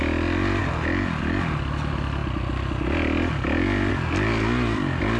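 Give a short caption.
Dirt bike engine running continuously under constantly changing throttle, heard close up from a handlebar-mounted camera.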